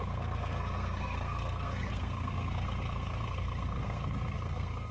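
Diesel tractor engine running steadily with a low drone as it pulls a seed drill, sowing wheat into a harvested paddy field.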